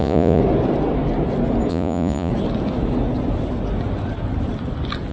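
City street traffic: the rumble of a passing vehicle slowly fading away, with a couple of faint clicks near the end.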